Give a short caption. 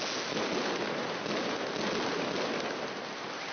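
A dense, continuous barrage of fireworks going off, loud crackling and popping with no break.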